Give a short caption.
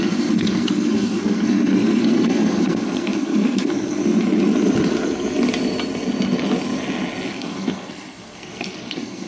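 Model G5 tank locomotive running along the layout's track: a steady hum from its motor and wheels.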